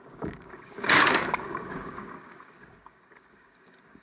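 Sea water splashing against an action camera at the water's surface: a steady rush of water, a small splash about half a second in, then one loud splash about a second in that dies away over the following second.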